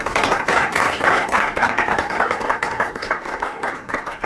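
Audience applauding. The clapping starts abruptly, is loudest over the first two seconds, then thins out toward the end.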